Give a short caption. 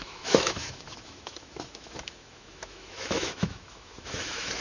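Things being handled at a wooden record cabinet: scattered knocks and clicks.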